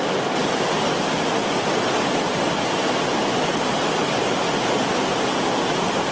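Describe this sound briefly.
River water rushing steadily.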